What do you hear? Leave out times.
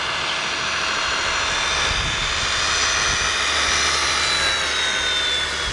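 Radio-controlled model Scania truck with a tipper trailer driving past.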